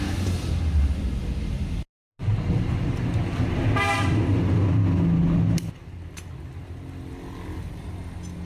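Steady background road traffic with engine noise, and a vehicle horn sounding once, briefly, about three and a half seconds in. The sound cuts out for a moment about one and a half seconds in and drops quieter about five and a half seconds in, where a couple of light metal clicks are heard.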